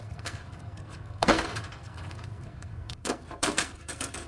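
A hand banging and rapping on the glass pane of a wooden storm door: a loud bang about a second in, then several sharp knocks, over a steady low hum.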